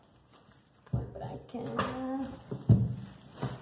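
Grey plastic courier mailer wrapping crinkling and crackling as it is pulled off a cardboard box by hand, with sharp crackles about a second in, at two seconds and near three seconds, the last the loudest. A woman's voice is heard over it after the first second.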